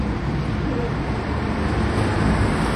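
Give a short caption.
City street traffic.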